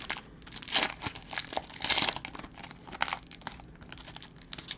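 Shiny foil wrapper of a trading card pack crinkling and tearing as it is pulled open and the cards are slid out, in a run of sharp crackles, the loudest about one and two seconds in.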